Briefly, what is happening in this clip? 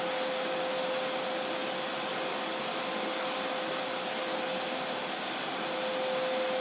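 Kärcher WD3 wet-and-dry vacuum running as a blower: a steady rush of air with a steady motor whine.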